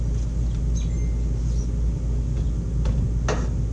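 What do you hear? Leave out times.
Irregular clunks and knocks of a new brake booster being worked onto its firewall studs, hard parts knocking together about a dozen times over a steady low hum.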